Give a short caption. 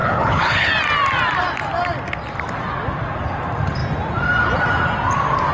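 Indoor volleyball play in a large hall.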